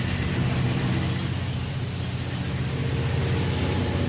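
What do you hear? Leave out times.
Metrolink commuter train of bi-level coaches rolling past.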